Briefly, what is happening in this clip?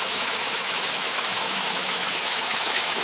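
Small man-made waterfall splashing over boulders into a shallow rocky pool.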